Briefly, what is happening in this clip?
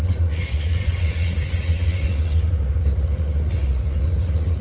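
Amtrak GE Genesis diesel locomotives passing at low speed: a deep engine rumble that grows louder as they come near.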